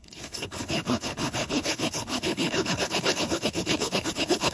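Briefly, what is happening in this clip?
Hand saw cutting through a rotten log in steady back-and-forth strokes, stopping briefly a few times.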